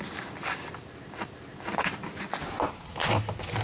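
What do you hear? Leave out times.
Scattered plastic clicks and snaps as the locking tabs of a top-load washer's plastic tub cover are pressed down and released one after another.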